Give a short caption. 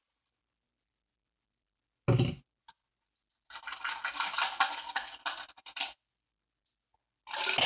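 Kitchen utensils and a bowl clinking and scraping while juice is strained.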